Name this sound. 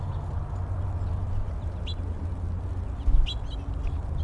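songbird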